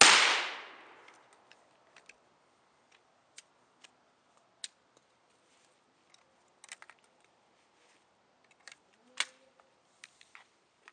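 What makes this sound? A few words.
shotgun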